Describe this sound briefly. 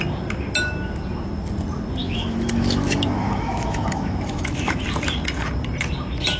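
Eggs cracked one after another into a cut-glass bowl: repeated sharp taps and clinks of shell against glass. Birds chirp in the background.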